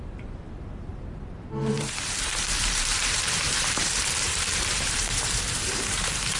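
Steak searing on a ridged grill pan: a loud sizzle full of crackling spatters, which starts abruptly about one and a half seconds in after a quiet start.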